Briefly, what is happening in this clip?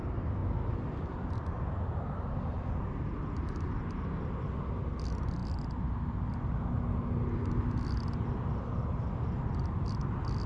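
A baitcasting reel is being cranked to retrieve a lure under a steady low rumble, likely wind on the microphone.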